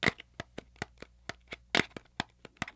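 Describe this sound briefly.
Fingers tapping rapidly on a small disposable-vape box close to the microphone.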